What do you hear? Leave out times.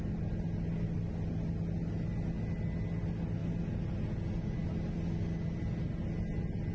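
A steady engine drone at one unchanging pitch, a machine running at constant speed.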